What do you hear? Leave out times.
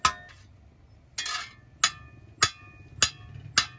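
Hand hammer striking a steel kasi (spade) blade on an anvil.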